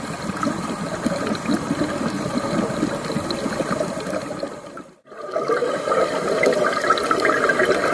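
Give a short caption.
Underwater sound on a scuba diver's camera.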